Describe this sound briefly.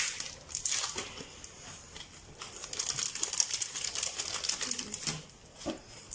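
Homemade slime being kneaded and stretched by hand to mix pink colour into a white base, giving off a run of small, irregular crackles and clicks.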